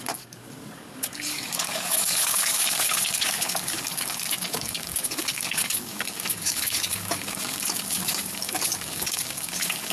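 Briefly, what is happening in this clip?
Eggs frying in hot oil in a steel wok: the oil sizzles and spits with many small pops.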